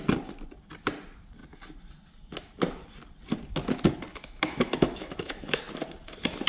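Plastic packaging crinkling and rustling as it is handled and opened, with many small irregular crackles and clicks that grow busier after about two seconds.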